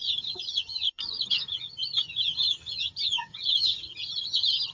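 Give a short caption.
A brood of newly hatched Kadaknath chicks peeping continuously: a dense, high-pitched chorus of short, falling cheeps.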